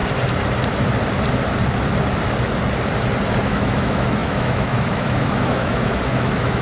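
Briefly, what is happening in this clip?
Steady rush of a shallow river running over a stony riffle, with a faint low hum underneath.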